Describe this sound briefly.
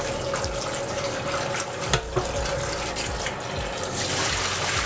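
Scattered clinks and knocks of pots and pans.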